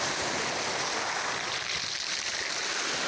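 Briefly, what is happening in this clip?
Small sea waves breaking and washing up over a pebble beach.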